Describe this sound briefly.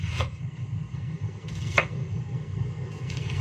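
Wide-bladed cleaver slicing a vegetable on a thick wooden chopping board.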